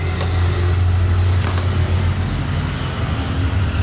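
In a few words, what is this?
engine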